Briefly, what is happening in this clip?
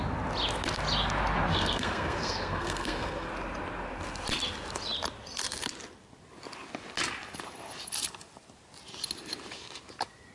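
Flint being knapped.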